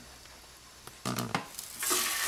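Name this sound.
frying chicken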